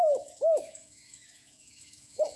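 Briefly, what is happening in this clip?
Young male spotted dove singing its loud territorial coo.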